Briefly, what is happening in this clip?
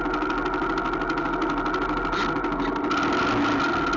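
Small 125cc trail motorcycle engine idling steadily at a constant pitch.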